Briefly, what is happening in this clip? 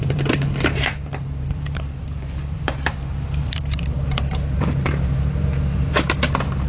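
Hard plastic clicking and clattering as a clear plastic capsule case holding a ball-shaped twisty puzzle is handled and opened, over a low rumble.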